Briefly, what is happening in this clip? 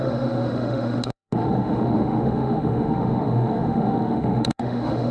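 Forging press running with a steady mechanical drone from its motor and pump while its round drawing dies work a hot Damascus billet.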